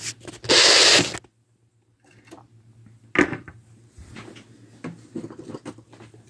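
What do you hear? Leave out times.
Scattered light clicks and a few brief rustles.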